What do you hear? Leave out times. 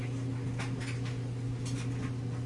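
Steady low hum of a running laundry machine, with frequent short clicks and knocks as towels and sheets are handled and loaded.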